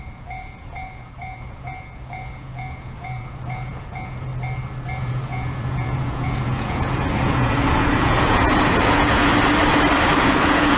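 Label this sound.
train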